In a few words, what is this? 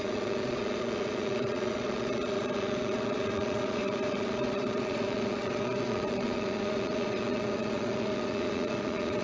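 drone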